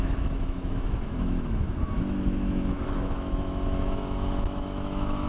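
Suzuki V-Strom 650's V-twin, fitted with a KTM exhaust, running steadily at cruising speed under a rush of wind and road noise. Its note dips briefly about one and a half seconds in, then holds steady again.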